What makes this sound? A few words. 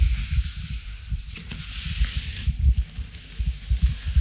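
leather rubbing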